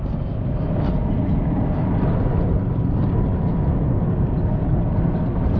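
Open-sided vehicle running steadily along a road: a constant engine drone with heavy low rumble of road and wind.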